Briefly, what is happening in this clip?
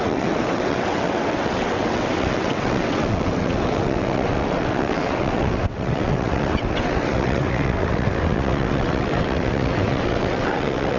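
Ocean surf breaking on the beach, a steady wash of waves mixed with wind buffeting the microphone.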